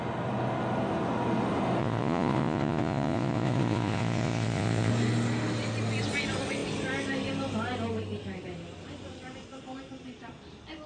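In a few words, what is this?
tram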